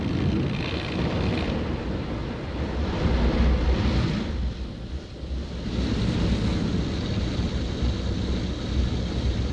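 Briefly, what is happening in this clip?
Rotating brushes and water of a Kleindienst Euro Combi gantry car wash scrubbing over the car, heard from inside the cabin: a loud, steady rush with a deep rumble.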